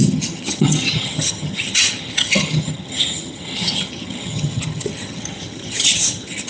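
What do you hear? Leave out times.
Handling noise from a folding laptop table: scattered light clicks, knocks and rubbing as its fold-out legs are worked by hand and the top is touched.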